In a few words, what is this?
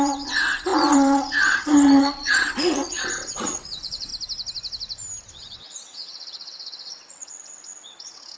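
donkey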